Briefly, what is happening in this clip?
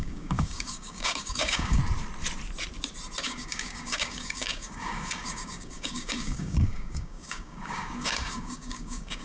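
Cotton swabs soaked in brake cleaner scrubbing carbon and fuel deposits out of an Aprilia Tuono V4's intake port.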